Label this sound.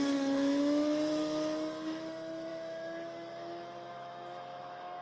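motorcycle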